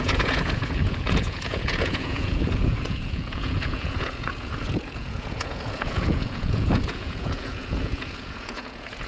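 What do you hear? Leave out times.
Mountain bike descending a rocky trail at speed: tyres crunching over loose stones and gravel, with frequent sharp knocks and rattles from the bike, and wind buffeting the microphone.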